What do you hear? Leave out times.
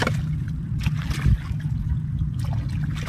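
Shallow muddy water sloshing and splashing, with irregular scrapes and splashes as a wooden stick is dragged through the mud of a ditch, over a steady low rumble.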